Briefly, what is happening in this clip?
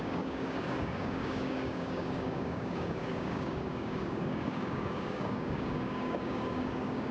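Speedboat engine of a rigid inflatable boat running at speed with a steady drone over wind noise on the microphone.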